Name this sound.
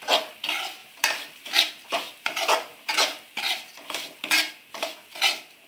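spatula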